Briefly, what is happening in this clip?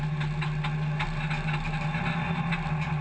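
Hot hatch race car's engine running at steady low revs, heard from inside the cabin as the car is driven slowly.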